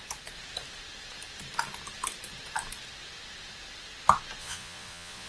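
A few faint, scattered computer-keyboard keystroke clicks in near silence, the loudest about four and a half seconds in.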